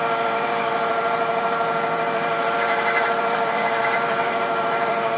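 Wood lathe running at a steady speed, its motor giving a steady hum made of several pitched tones as it spins a turned wooden spindle.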